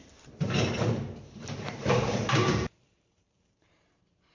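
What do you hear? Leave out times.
Stored metal rods, pipes and junk being pulled about and shifted by hand, in two loud spells of scraping and clattering with a quiet gap between.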